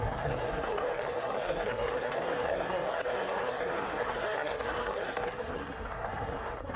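Onewheel XR's single wide tyre rolling over loose gravel: a loud, steady crunching crackle.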